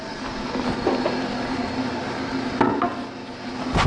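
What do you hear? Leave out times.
A few sharp knocks and clunks of handling.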